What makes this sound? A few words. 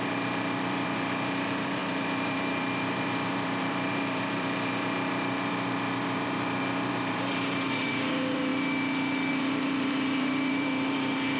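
sawmill engine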